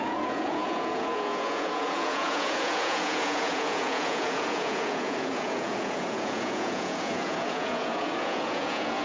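A pack of 410 winged sprint cars racing on a dirt oval, their engines blending into one loud, steady din.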